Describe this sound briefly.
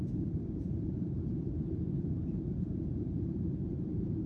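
Steady low rumble inside the cabin of a Boeing 737-800: its CFM56-7B engines and the airflow.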